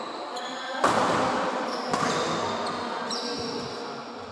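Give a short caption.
Badminton rally: a string of sharp racket hits on the shuttlecock at irregular spacing.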